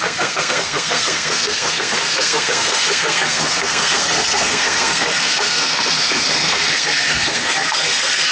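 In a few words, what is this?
steam train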